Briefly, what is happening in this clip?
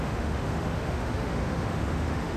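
Heavy driving rain falling, a steady dense hiss with no break or change.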